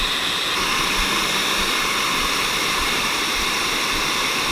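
Steady rush of a small waterfall pouring into a creek pool, with a few faint low bumps.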